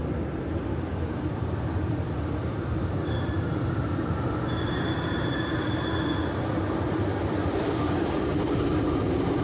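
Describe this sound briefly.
Metro do Porto CRRC low-floor tram running on its rails: a steady rumble overlaid with thin whining tones that slide up and down in pitch.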